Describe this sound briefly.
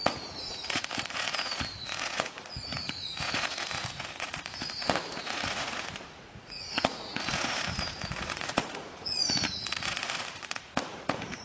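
Fireworks display: sharp bangs in quick succession over dense crackling, with many short whistles that drop slightly in pitch, coming in waves with a few brief lulls.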